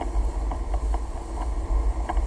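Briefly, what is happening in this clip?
Sailing ship under way: wind rumbling on the microphone over a steady rush of noise, with many small irregular clicks and creaks scattered throughout.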